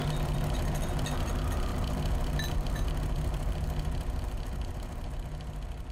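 Electric desk fan running with a steady low hum, fading away over the last few seconds, with a single sharp click about two and a half seconds in.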